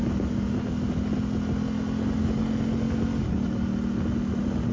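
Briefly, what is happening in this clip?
Aprilia RS 660's parallel-twin engine through a cheap aftermarket exhaust while riding.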